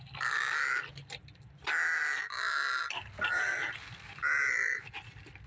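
A bird giving a run of loud, harsh calls, several short calls in quick succession with brief gaps between them.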